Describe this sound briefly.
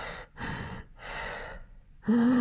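Tissue paper rustling as a wrapped present is pulled open.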